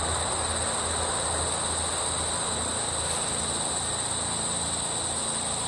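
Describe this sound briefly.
Steady, continuous trilling of crickets.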